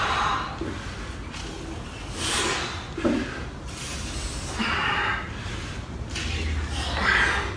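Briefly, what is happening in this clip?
A man breathing hard and forcefully through his mouth while squatting a loaded barbell.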